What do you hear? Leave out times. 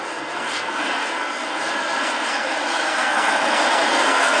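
Turbine engine and rotor of a large radio-controlled scale model BO-105 helicopter in flight: a steady high turbine whine over rotor noise.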